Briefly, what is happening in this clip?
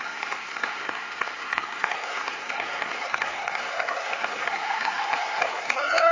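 Theatre audience applauding, with scattered voices whooping and cheering over the clapping.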